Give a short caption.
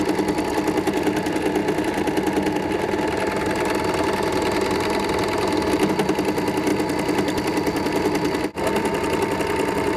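Small electric sewing machine running steadily with a fast, even rhythm of needle strokes. Its needle, a filed-down nail with the bobbin assembly removed, is punching rows of holes through fused plastic-bag sheet.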